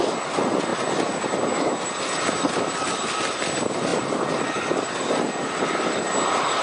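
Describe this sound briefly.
Boeing B-52 Stratofortress on approach with gear down, its eight Pratt & Whitney TF33 turbofan engines giving a steady rushing jet noise.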